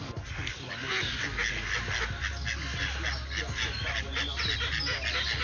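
Mallard ducks quacking, a quick irregular run of short calls that starts about a second in.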